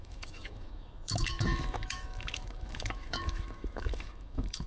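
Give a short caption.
Heavy cleaver chopping raw quail on a wooden chopping block.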